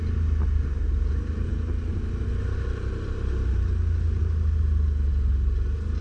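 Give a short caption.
Stels Guepard 850 ATV engine running as it is ridden off-road, its engine speed rising and falling.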